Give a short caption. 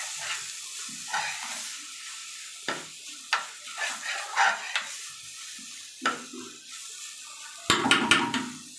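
Metal spoon stirring and scraping chicken and vegetable momo filling in a metal frying pan, over a steady sizzle of frying. The scrapes come irregularly.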